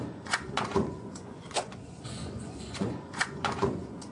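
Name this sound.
pleating machine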